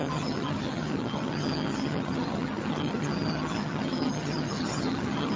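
Steady outdoor city background of traffic rumble, with small birds chirping now and then. There is a brief click just under half a second in.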